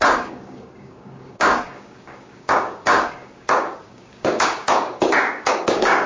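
A small group's slow clap: single hand claps about a second apart, quickening from about four and a half seconds in into fast, overlapping clapping by several people.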